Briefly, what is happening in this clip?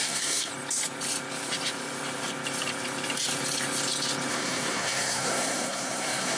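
A fast, steady run of sharp mechanical ticks for most of the stretch.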